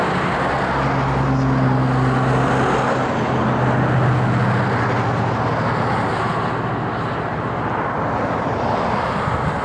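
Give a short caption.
Road traffic passing on a highway, a steady rush that swells and fades with each vehicle.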